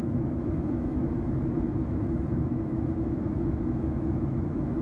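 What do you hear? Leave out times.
Jet airliner cabin noise in cruise: a steady low roar of engines and rushing air with an even hum, heard from inside the cabin.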